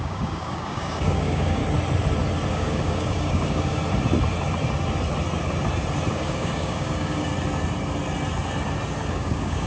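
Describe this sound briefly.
Heavy dump truck and bulldozer diesel engines running.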